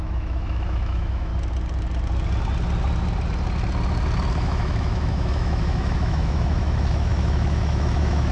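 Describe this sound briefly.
Class 37 diesel locomotive, 37714, approaching.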